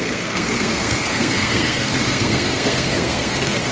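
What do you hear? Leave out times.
Märklin H0 model train, a BR 74 tank-engine model pulling open freight wagons, running on the layout's track: a steady rolling rumble of the small electric motor and the wheels on the rails.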